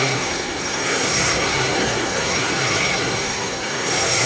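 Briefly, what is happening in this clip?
CNC lathe turning parts.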